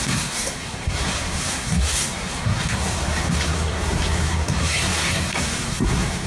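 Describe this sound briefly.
Rubbing and handling noise with scattered clicks and knocks as a camera is carried through an electric train's cab and vestibule, over a low steady hum.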